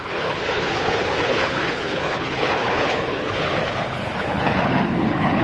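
Jet engines of the Blue Angels' four-jet formation flying past, a loud, steady jet noise.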